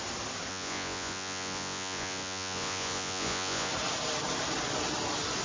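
Waterfall crashing down onto rocks: a steady rushing of falling water that grows a little louder toward the end.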